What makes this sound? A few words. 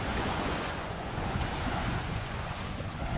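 ocean waves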